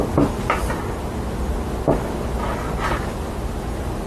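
Metal fork crimping a pastry edge on a small ceramic bowl, its tines giving a few quiet clicks against the bowl's rim: three close together at the start and another about two seconds in.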